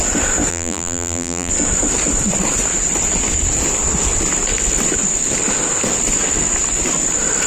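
Insects droning in one steady, high-pitched tone, with the faint crunch of footsteps on a dirt track.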